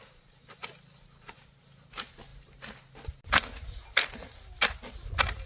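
Repeated sharp knocks, about three every two seconds, growing louder about halfway through with a low rumble underneath.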